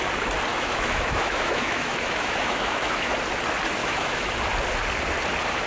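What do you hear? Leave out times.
Steady rush of moving water.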